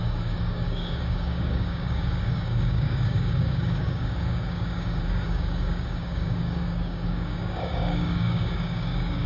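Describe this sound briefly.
Hot air rework station blowing steadily onto a phone's logic board to heat a chip's solder: a constant rush of air over a low steady hum.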